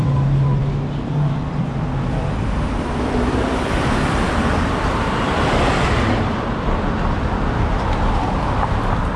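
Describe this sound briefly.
Road traffic on a city street: motor vehicles running and passing in steady noise.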